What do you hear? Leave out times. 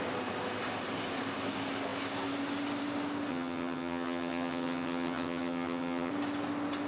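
Y81-1600 hydraulic scrap-metal baler running.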